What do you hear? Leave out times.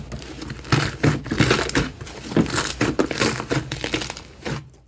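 Slime being pressed and kneaded by hand.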